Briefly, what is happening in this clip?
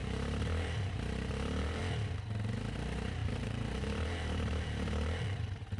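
Bashan MotoMax 250 single-cylinder four-stroke engine revved with the throttle, its pitch rising and falling.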